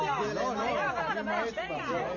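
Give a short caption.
A group of people talking and calling out over one another, a dense overlapping chatter of several voices.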